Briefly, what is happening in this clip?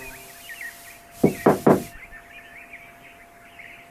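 Three quick knocks on a bedroom door, the loudest sound here.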